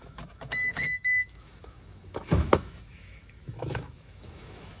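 Ram ProMaster City's dashboard warning chime beeps a few times about a second in, with the driver's door standing open. Then comes a loud thump and a softer knock as someone climbs out of the driver's seat.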